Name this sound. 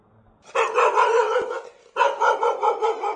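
dog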